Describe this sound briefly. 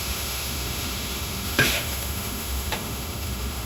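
Spatula tossing and scraping pickled mustard greens and sliced meat in a wok.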